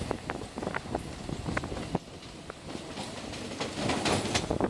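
Moving DEMU train's wheels clattering over the track: a steady rumble with many sharp, irregular clicks, heard from the coach doorway, with a denser run of clicks about four seconds in.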